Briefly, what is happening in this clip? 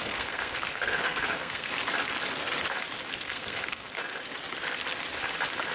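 Bicycle tyres rolling over a gravel trail strewn with dry fallen leaves: a steady, dense crunching and crackling.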